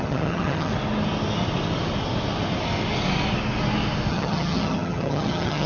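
Steady engine hum and road noise heard from inside the cabin of a moving car.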